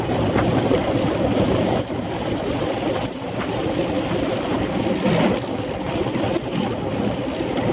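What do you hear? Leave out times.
Steady rumble and rattle of a track bicycle riding on a velodrome track, picked up by a camera mounted on its handlebars, with many small knocks through it.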